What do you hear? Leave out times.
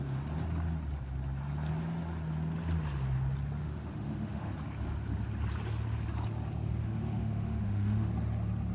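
Small 4x4 SUV's engine wading a deep stream with water up to the bonnet.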